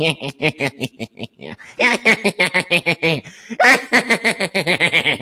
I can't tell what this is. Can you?
Try-hard mischievous laugh.
Voice, Laugh, Wheeze, Happy-Laugh, Creepy-Laugh, Laughing